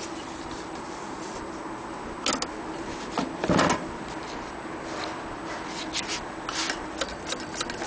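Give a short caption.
Antique Willcox & Gibbs chain-stitch sewing machine turned by hand at its handwheel.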